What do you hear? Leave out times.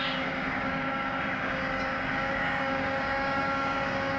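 JCB 3DX backhoe loader's diesel engine running steadily under load, with a steady whine over the rumble, as the backhoe arm digs soil.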